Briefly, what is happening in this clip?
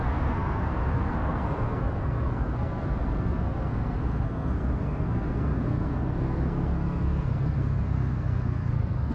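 City road traffic heard from a moving electric scooter, with a steady wind rumble on the microphone; vehicles swell past a few times.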